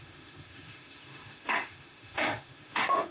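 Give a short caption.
Tuna frying in oil in a pan, sizzling in a series of short, sharp spurts.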